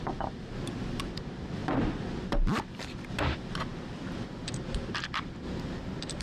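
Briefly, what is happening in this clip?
Steel tool holders and cutting tools clinking and clicking as they are handled, assembled and set down, a run of sharp separate metal clicks and knocks.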